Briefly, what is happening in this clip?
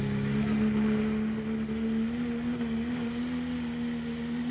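Diesel 4wd pickup engines at full throttle in a truck pull.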